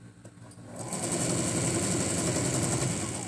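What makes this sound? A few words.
sewing machine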